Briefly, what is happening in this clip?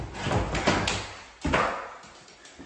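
Cardboard packaging being pulled and handled around a prehung interior door: scraping and rustling of cardboard with knocks against the door and frame.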